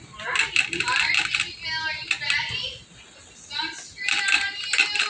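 Baby rabbit licking the metal ball-valve spout of a gravity water bottle, a rapid clicking of about six clicks half a second in two runs, the second starting about halfway through.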